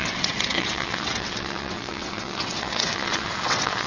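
Chopped onion and tomato frying in a nonstick pan: a steady sizzle with scattered small pops, and one sharp click right at the start.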